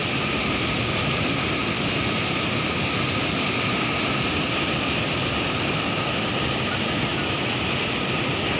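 White water rushing and churning out below a concrete sluice gate: a loud, steady rush that does not let up.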